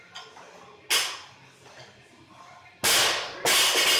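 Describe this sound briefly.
A loaded 115 lb barbell dropped from overhead onto the gym floor after a snatch.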